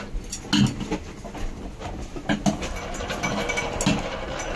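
Metal utensils clinking against an aluminium cooking pot while greens are stirred and the pot is gripped by its rim: one sharp clank about three-quarters of a second in, then a few softer clinks and another clank near the end.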